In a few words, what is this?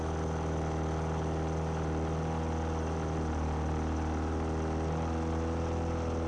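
car engine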